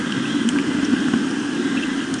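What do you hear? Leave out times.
Steady rush of a shallow, rocky mountain stream flowing over stones.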